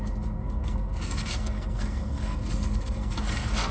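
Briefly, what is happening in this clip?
Chewing and the crinkling rustle of a foil sandwich wrapper.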